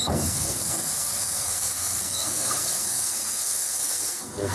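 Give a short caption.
Small narrow-gauge steam locomotive coasting with the regulator shut, heard from the footplate.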